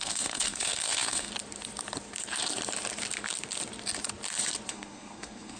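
Trading card pack wrapper crinkling and tearing as it is opened with gloved hands: a dense burst of crackles, then scattered lighter crinkles that stop about five seconds in.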